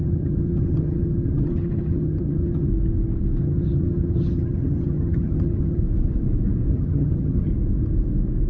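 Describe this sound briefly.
Cabin rumble of an Airbus A330-203 rolling on the ground after landing, heard from a window seat as it turns off the runway onto the taxiway, with a steady engine hum from its GE CF6-80E1A3 engines.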